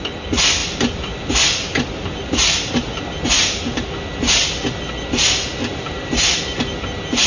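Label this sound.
air brake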